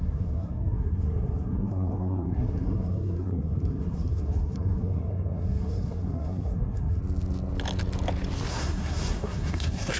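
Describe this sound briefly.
An engine running steadily: a low, even drone that holds unchanged throughout.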